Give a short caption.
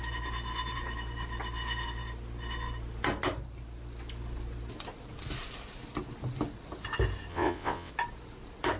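Plastic spatulas knocking and scraping against a nonstick frying pan as cooked rice is spread and pressed flat to fry into a rice crust.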